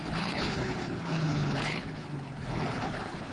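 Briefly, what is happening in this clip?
Small motor of a handmade miniature flour mill running with a rapid, even buzzing pulse as it grinds wheat.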